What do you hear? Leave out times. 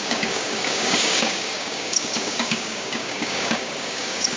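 Semi-automatic riveting machine with an indexing table running.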